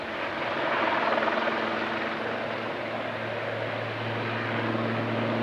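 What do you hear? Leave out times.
Helicopter flying overhead, its rotor and engine sound growing steadily louder as it approaches.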